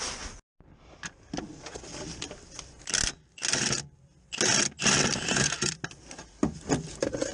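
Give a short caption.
Metallic clicks, clinks and knocks from work under the car with a trolley jack and hand tools.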